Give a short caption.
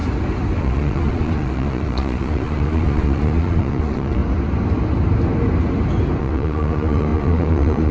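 Inside an R62A New York City subway car under way through a tunnel: the steady, loud rumble of wheels on rail, with a few sharp clicks over rail joints.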